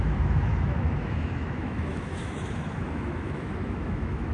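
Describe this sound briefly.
Steady outdoor background noise: a low rumble of wind buffeting the phone's microphone, with distant traffic.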